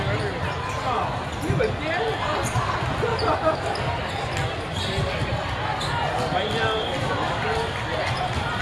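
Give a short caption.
Busy indoor volleyball tournament ambience in a large hall: many voices in the background, volleyballs being struck and bouncing on the courts, and several short, high, steady whistle blasts.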